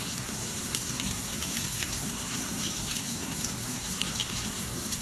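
Steady frying sizzle with scattered small crackles, over a constant low hum.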